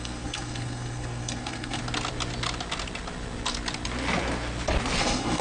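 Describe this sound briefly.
Typing on a computer keyboard, a quick run of key clicks.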